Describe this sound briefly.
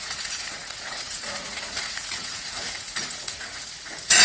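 Shallots, garlic and dried red chillies sizzling as they sauté in sesame oil in a black kadai. A steel ladle stirs them, scraping and clicking against the pan now and then.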